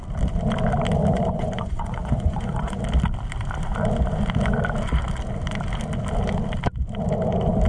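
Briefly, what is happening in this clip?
Muffled underwater rumble and gurgling heard through a submerged camera.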